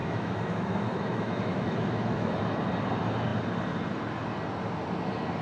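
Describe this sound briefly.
Jet engines of a Boeing 727-100 running steadily on the ground.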